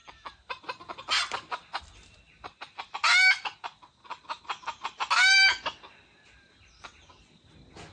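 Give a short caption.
Red junglefowl rooster calling.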